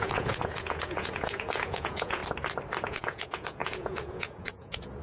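A small audience clapping: a few pairs of hands making sharp, separate claps that thin out and stop about four and a half seconds in.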